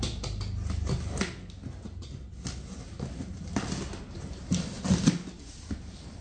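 Packing tape being peeled and torn off a cardboard box, with the cardboard crinkling and scraping in irregular bursts. A low rumble fades out in the first second and a half.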